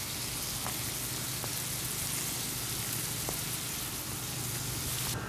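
Burger patties and buttered buns frying in bacon grease on a hot flat-top griddle: a steady sizzle with a few faint pops.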